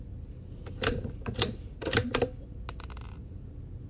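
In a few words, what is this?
rifle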